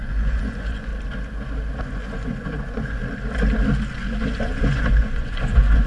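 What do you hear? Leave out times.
Land Rover Freelander 2's SD4 diesel engine running as the car drives slowly over rutted mud.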